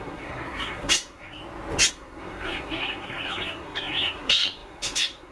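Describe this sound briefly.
Pet budgerigars chirping and chattering in their cage.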